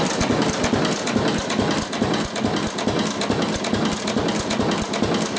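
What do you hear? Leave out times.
6 hp Cooper Stover type KC stationary engine running steadily, with a quick, even clatter.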